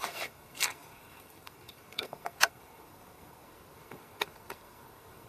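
Light metal clicks and clinks of a Trangia Mini camp stove and its pan being handled and set in place. Two short scrapes come first, then a handful of sharp clicks spread over the next few seconds.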